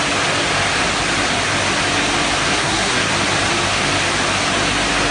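Metal-cleaning machinery running steadily: a constant hum with an even rushing hiss over it.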